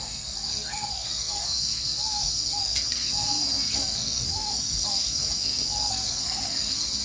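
Steady high-pitched drone of insects, with a short rising-and-falling call repeated about twice a second, typical of a bird calling.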